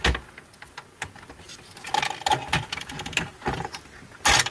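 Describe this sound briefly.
Irregular clicks, taps and rattles of a cassette deck's plastic parts and circuit board being handled and pried free of their retaining clips.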